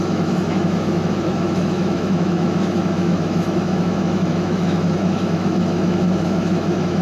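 Steady low mechanical hum with an even hiss, unchanging throughout.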